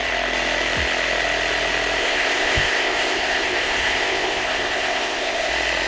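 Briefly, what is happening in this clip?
Cordless Ridgid reciprocating saw with a Milwaukee wood-cutting blade sawing through a 4x4 block, running at a steady high buzz with a constant whine throughout. It is a slow cut, the longest of the saws tried.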